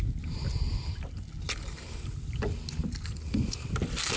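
Wind rumbling on a body-worn camera microphone aboard a boat, with a few light knocks and a rustling burst near the end.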